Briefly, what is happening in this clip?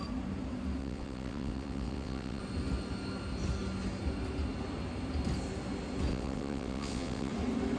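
Vande Bharat electric multiple-unit trainset moving along the platform: a steady low hum from its motors and running gear, with a few light clicks and a faint thin high tone from the wheels.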